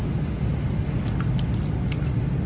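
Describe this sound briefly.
A steady low rumble with a faint high whine over it, and a few light clicks of a plastic spatula against a stainless steel pot.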